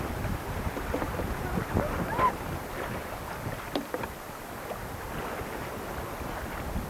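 Water rushing and splashing along the hull of a sailing canoe under way in choppy sea, with short slaps of water against the hull now and then. Wind buffets the microphone.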